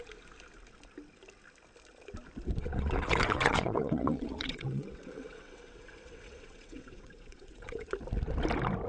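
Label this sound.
water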